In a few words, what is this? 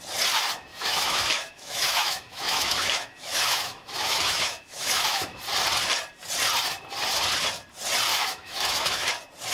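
crosscut saw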